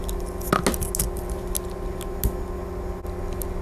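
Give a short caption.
Utility-knife blade shaving thin slices off a translucent pumpkin-shaped bar of soap: irregular crisp clicks and crackles, with a few louder snaps, over a steady low hum.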